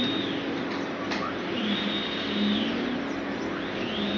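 Nema17 stepper motors driving the SCARA robot arm's joints through 50:1 gearboxes, whining in a high tone that rises, holds and falls as each move speeds up, cruises and slows down; three such moves a couple of seconds apart over a steady hum. A sharp click a little under one and a half seconds in.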